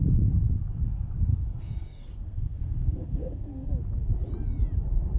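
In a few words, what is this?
bird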